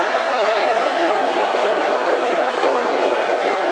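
Large arena crowd shouting together, a loud, steady wash of many voices with no single voice standing out.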